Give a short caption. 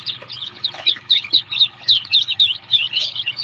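A brood of newly hatched chicks peeping, with many short high chirps overlapping continuously. A low steady hum runs underneath.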